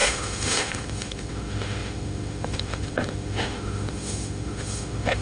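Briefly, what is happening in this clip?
Short bursts of rustling, scraping noise.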